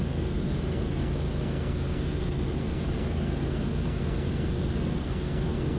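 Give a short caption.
Helicopter in flight: its engine and rotor make a loud, steady drone with a constant low hum, unchanging throughout.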